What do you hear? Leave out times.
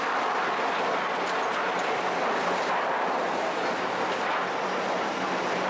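Sawmill board-stacking machine running, a continuous mechanical clatter of its conveyors and boards over a steady low hum.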